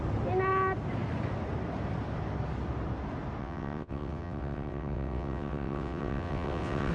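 Steady road traffic noise beside a street, with a brief single-pitched tone about half a second in and a momentary cut-out in the sound about three and a half seconds in. The traffic swells slightly near the end.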